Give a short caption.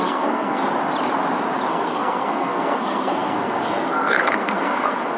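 Small birds chirping again and again over a steady background hum.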